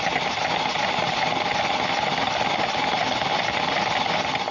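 Starter motor cranking a hydrolocked 1.6-litre four-cylinder Kia Rio engine with its spark plugs removed, turning over at an even, steady speed while water and air spray out of the open spark plug holes. The cranking stops near the end.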